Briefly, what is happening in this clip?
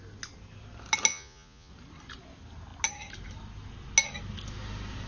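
Metal spoon and fork clinking against a ceramic bowl while noodles are scooped and lifted.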